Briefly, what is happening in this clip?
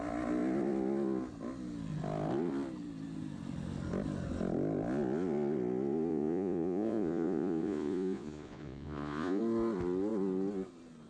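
Dirt bike engine being ridden hard, its pitch climbing again and again as the throttle opens and dropping back when it closes, with several brief dips in loudness.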